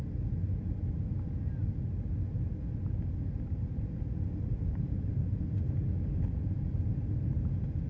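Steady low rumble of cabin noise inside a Boeing 737-300 descending on approach: its CFM56-3 engines and the rush of airflow over the fuselage, with a faint steady hum.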